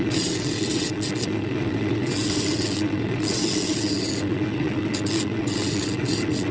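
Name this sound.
power tool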